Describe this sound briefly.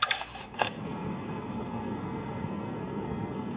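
Small metal piece clinking and knocking against a plastic bowl as it is washed and scrubbed with a brush in water, with splashes.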